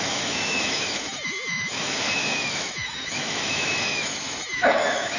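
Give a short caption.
High-speed dental handpiece with water spray cutting an abutment tooth on a training model: a high-pitched whine that dips in pitch again and again as the bur bites and recovers, over a steady hiss.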